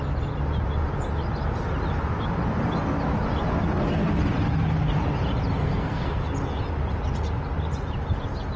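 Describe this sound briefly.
Small finches, pine siskins and goldfinches, give many short, high, faint chirps and twitters over a steady low background rumble.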